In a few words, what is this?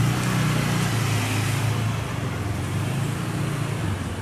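diesel locomotive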